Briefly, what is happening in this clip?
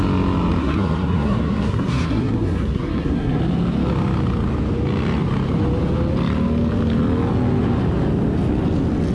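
Several motorcycle engines running at once, their pitches rising and falling and overlapping as they are revved and ridden.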